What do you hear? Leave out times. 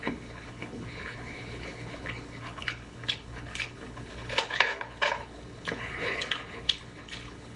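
Close-miked eating at a table: food being handled and chewed, with scattered clinks and scrapes of tableware, over a steady low hum.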